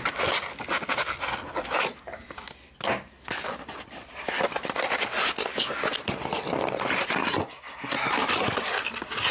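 Cardboard shipping box and its packaging being handled: irregular scraping and rustling with small knocks, and one sharp knock about two and a half seconds in.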